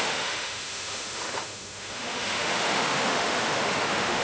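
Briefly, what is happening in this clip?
Ocean waves breaking and washing up a shore.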